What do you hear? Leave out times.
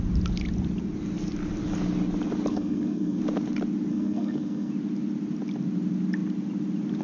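Steady low engine hum.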